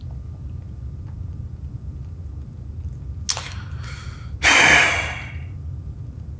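A man's lip click and a quick breath in, then a long sigh out about four and a half seconds in that fades away over a second.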